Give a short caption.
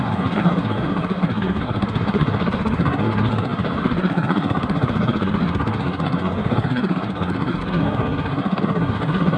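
Outrigger fishing boat's engine running steadily under way, a loud, fast, even beat.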